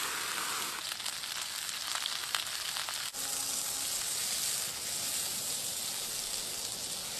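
Hot fat sizzling in a black steel frying pan over a campfire. At first salmon fillets sear with scattered crackles. After a break about three seconds in, a knob of butter melts and sizzles steadily in the empty pan.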